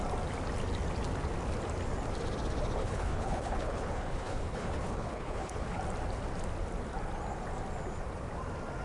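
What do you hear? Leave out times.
Steady ambience of flowing water: a soft rushing hiss with scattered small drips and ticks, slowly fading.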